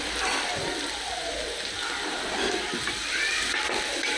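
Chopped onions and green chillies sizzling in mustard oil in an aluminium pressure cooker as they are fried until brown, stirred with a wooden spatula, with two sharp knocks near the end.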